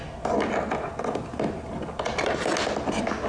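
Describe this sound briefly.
Hands working a cable through the inside of an RC model jet's fuselage, past its fuel tank and tubing: irregular light clicks, taps and rubbing.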